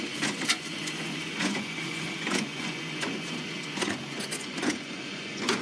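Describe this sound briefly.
Rear-loader garbage truck's diesel engine running, with the hopper being loaded by hand and repeated sharp bangs and knocks as bins are tipped and trash is packed.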